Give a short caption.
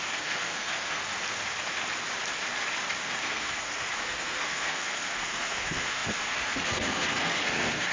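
Steady rain falling, an even hiss with no break.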